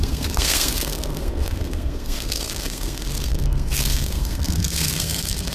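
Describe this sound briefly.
Footsteps crunching through dry leaves and twigs, with irregular crackles and snaps over a low rumble.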